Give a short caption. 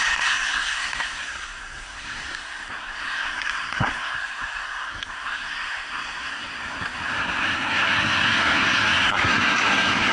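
Wind rushing over an action camera's microphone and skis scraping on packed snow during a downhill run.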